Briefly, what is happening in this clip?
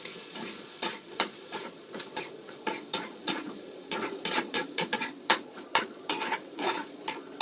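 Steel spoon stirring and scraping crumbled milk solids in a metal kadhai over a gas flame, the spoon clicking against the pan over a soft sizzle.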